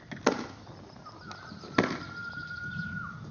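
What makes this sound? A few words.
whistling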